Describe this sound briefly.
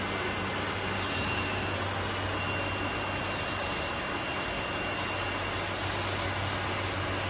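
Automatic ceramic-roller cleaning robot for a glass tempering furnace running, its cleaning head rubbing along the ceramic rollers with a steady scrubbing noise over a low motor hum and a thin, steady high whine.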